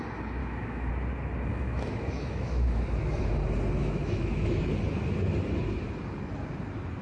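Low rumble of a road vehicle passing unseen, swelling from about a second in and fading again near the end.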